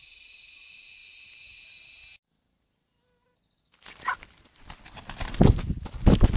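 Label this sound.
insect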